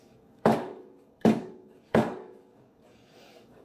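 Three hard thumps on a tabletop, less than a second apart, each dying away quickly.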